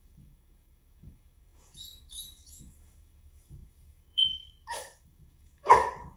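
A smoke alarm gives one short, high low-battery chirp, and a dog barks twice right after it; the second bark is the louder.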